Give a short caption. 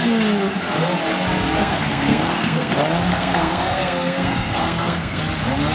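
Suzuki Jimny's engine revving up and down under load as it drives over a muddy off-road track, its pitch rising and falling.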